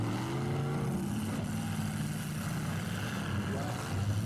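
Demolition derby car engines running loud and steady under load as two wrecked cars push against each other, with one engine revving up and down in the first second or so.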